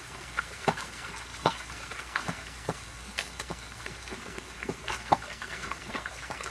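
Hands swishing and splashing water in steel basins, with scattered light knocks and clinks.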